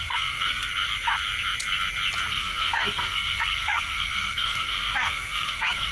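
Frog chorus in the early rainy season: a steady high-pitched hum of many calling frogs, with single short calls that drop sharply in pitch, coming every half second to second, more of them in the second half. The frogs are out at night to feed and pair up for spawning.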